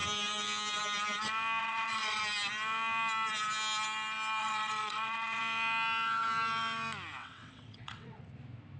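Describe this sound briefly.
Green mini rotary tool (small hand-held electric drill/grinder) running with a steady high motor whine, its pitch sagging briefly several times as the bit bites into a rolled-paper part.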